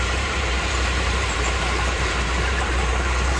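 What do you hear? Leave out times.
Heavy construction machine's diesel engine running steadily.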